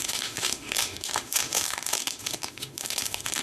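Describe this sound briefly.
Foil wrappers of 2017 Bowman Chrome Mini card packs crinkling and tearing as they are opened by hand.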